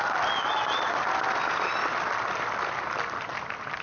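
Large crowd applauding, fading out gradually over the few seconds.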